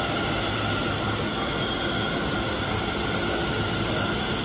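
Delhi Metro train moving along the platform with a steady low rumble, its wheels squealing in high steady tones that start about a second in.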